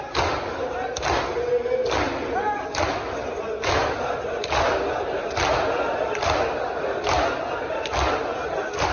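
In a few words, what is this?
chest-beating crowd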